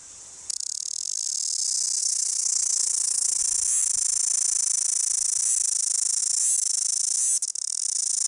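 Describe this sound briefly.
Chorus cicada (Amphipsalta zelandica) singing: a loud, continuous high buzz with a regular pulsing running through it, broken by a few brief dips.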